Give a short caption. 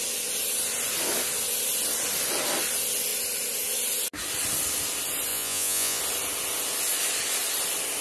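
Pressure washer spraying water in a steady, loud hiss, with its motor humming low underneath.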